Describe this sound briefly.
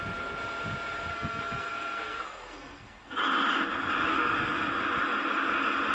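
A Gauge 1 model Class 66 diesel locomotive's onboard sound unit playing its engine start sequence.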